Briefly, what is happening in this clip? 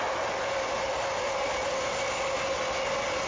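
Freight train of tank wagons rolling past, the wheels running over the rails with a steady high squeal.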